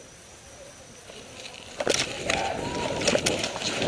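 Footsteps and rustling of grass and brush as a person runs along a woodland path, starting about two seconds in with irregular sharp footfalls over a growing swish of vegetation.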